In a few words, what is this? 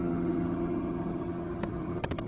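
motorcycle engine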